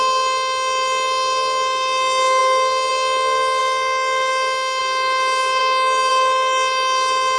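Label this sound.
siren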